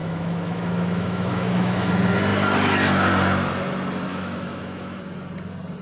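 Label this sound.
vehicle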